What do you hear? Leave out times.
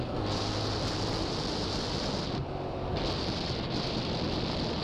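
Triton 450 quad's engine pulling hard on the road.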